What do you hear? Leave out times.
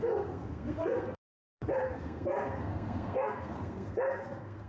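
Stray dogs barking aggressively and repeatedly as they go for a man, in quick runs of barks.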